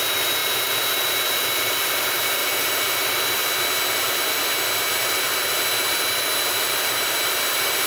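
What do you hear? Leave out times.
A Cessna Citation business jet's turbofan engine, heard from outside just after starting.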